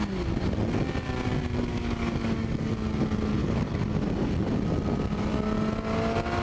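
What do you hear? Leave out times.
Suzuki GSX-R K6 sportbike's inline-four engine at speed on track, its pitch climbing under acceleration and falling when the throttle comes off, with a few sharp drops. Wind rushes over the microphone throughout.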